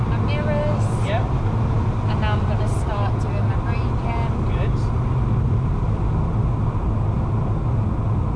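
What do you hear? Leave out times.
Steady road and engine noise inside a moving car's cabin, a deep continuous rumble.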